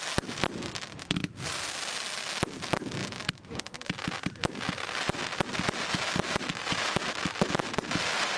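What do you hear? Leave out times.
China Red 'Bulldozer' consumer firework compound cake in its finale, firing shot after shot in rapid succession, the bursts filling the air with a dense crackle.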